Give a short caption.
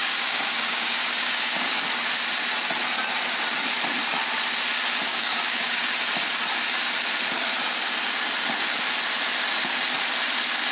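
Vibratory bowl feeders of an automatic hardware packing machine running together: a steady electric buzz with the rattle of metal pins and screws travelling round the bowls.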